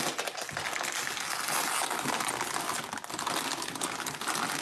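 Food wrappers crinkling steadily as they are handled and opened: aluminium foil around a slaw dog and a plastic chip bag.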